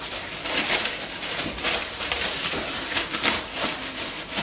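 Thin plastic film crinkling and rustling as hands peel it off a rolled tapa, a run of irregular light crackles.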